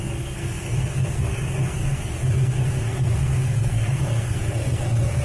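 Heavy-oil burners firing in a steamship's boiler, a loud steady low rumble that grows louder about two and a half seconds in.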